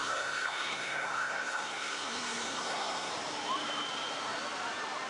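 Riders screaming on an S&S Screamin' Swing pendulum ride, in long held screams through its first half and again near the end, over a steady rushing hiss.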